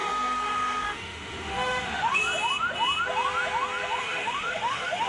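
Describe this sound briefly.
Several car horns held and honking together in street traffic, in celebration.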